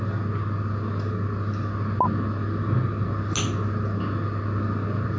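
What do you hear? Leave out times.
Kitchen scissors cutting slits into bread dough wrapped around a sausage.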